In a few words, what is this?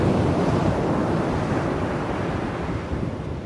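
ocean waves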